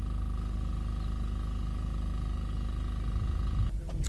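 An engine running steadily: a low drone with a fast, even pulse and a faint steady tone above it, cutting off abruptly just before the end.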